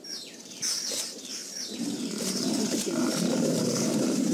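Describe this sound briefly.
A Cape buffalo attacking a downed lion.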